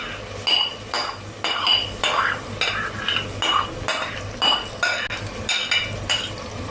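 Metal spoon stirring in a pressure cooker, clinking against the pot about twice a second with a short metallic ring, as soaked lentils are mixed into the frying masala, with a faint sizzle underneath.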